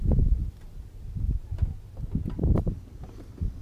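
Wind buffeting the microphone in irregular low gusts, with a few short knocks from handling the camera.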